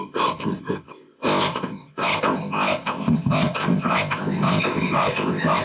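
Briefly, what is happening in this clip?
Tailor's scissors cutting through heavy pant fabric.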